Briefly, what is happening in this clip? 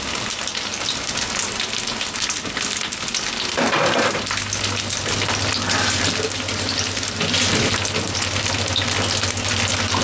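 Cubes of thick deep-fried tofu (atsuage) sizzling in hot oil in a frying pan, a dense steady crackle.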